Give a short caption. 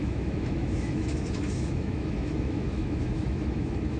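Steady cabin roar of an Airbus A320-233 in flight, heard from a seat over the wing: airflow and its IAE V2500 engines make a constant deep rush with a faint high tone above it.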